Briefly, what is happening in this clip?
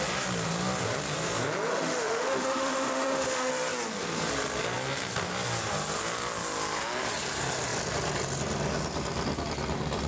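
VW Beetle drag-car engines running loud at the strip.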